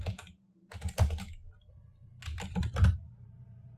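Typing on a computer keyboard: three short bursts of keystrokes, with gaps of about half a second and a second between them.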